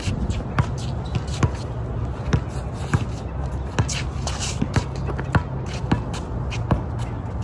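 A basketball being dribbled on a hard court, a dozen or so sharp bounces about every three-quarters of a second, with shuffling between the bounces and a steady low rumble underneath.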